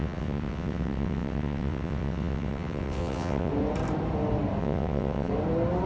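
Steady machinery hum over rushing noise. About three seconds in, a second motor's whine joins, climbs in pitch between about five and six and a half seconds and then holds steady, with a few light clicks.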